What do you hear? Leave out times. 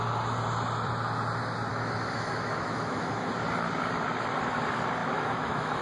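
Tractor-trailer tanker truck driving past close by.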